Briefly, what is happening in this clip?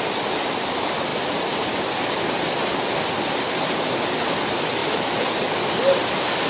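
Waterfall pouring down a rock face onto boulders: a steady rush of falling water.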